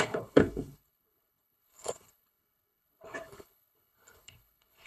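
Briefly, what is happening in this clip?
A metal wrench clinking, clicking and scraping on a chrome angle valve as it is turned onto a threaded water-pipe fitting, in short irregular bouts with pauses between.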